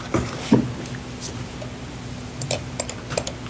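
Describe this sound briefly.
Computer keyboard typing.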